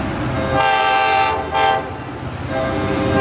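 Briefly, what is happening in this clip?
Approaching diesel freight locomotive sounding its horn again and again: about eleven blasts, mostly short with two longer ones, each louder than the last, over the rising rumble of the engine and wheels as it draws near.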